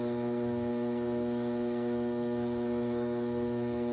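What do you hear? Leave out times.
Electric potter's wheel motor humming steadily while the wheel spins.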